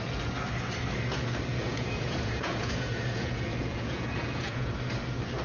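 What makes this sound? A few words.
spoon stirring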